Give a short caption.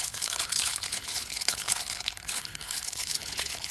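Thin plastic bag crinkling and rustling as fingers work it open, with many small crackles, over a low steady hum.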